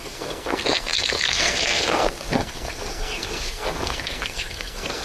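Straw rustling in irregular bursts as it is turned over and rubbed by hand, working the EM solution into it. It is loudest from about a half to two seconds in.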